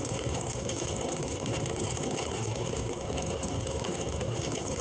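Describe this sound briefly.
Gas-shielded flux-cored arc welding on a fill pass in a V-groove plate joint: the arc of .045 Bohler Diamond Spark 52 RC wire under 75/25 argon-CO2 gas crackles and sizzles steadily and without a break, run at 22.5 volts and 360 wire feed speed.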